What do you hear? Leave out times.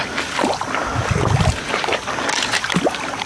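Water sloshing and splashing in irregular strokes as someone moves through shallow marsh water.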